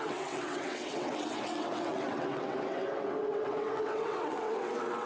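Several super truck racing engines running at speed around a short oval, their overlapping notes slowly falling and rising in pitch as the trucks lap.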